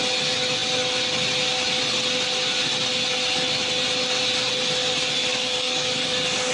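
Plastic recycling pelletizing line running: a loud, steady machine whir with a constant hum tone through it.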